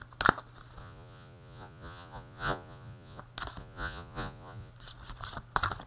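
A tarot deck being shuffled by hand, cards and cloth rustling, with irregular sharp snaps a second or so apart.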